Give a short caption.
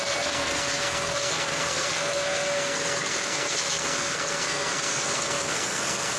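Fiat tractor's diesel engine running.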